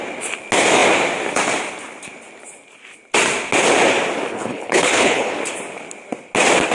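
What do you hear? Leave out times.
Aerial fireworks going off in quick succession.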